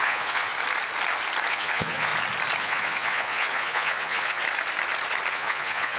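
Audience applauding: dense, steady clapping from many hands.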